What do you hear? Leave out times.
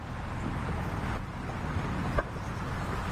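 Wind buffeting an outdoor microphone: a steady rushing noise, heavy in the lows.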